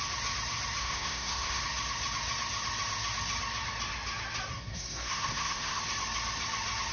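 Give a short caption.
Paint spray gun spraying roof topcoat.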